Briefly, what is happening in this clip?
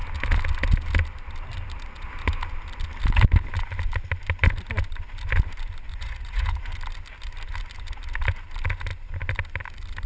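Mountain bike riding fast down a dirt trail: a constant low rumble of wind on the microphone, with tyres crunching over dirt and rocks and many irregular rattles and knocks from the bike over bumps.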